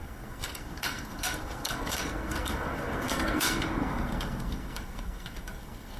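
Screwdriver turning out a small screw from a graphics card's metal I/O bracket: light metallic clicks and ticks at irregular intervals, with one sharper click a little past halfway.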